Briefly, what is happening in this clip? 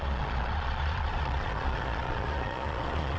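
Diesel semi truck running, a steady low engine sound with a faint, steady high tone above it.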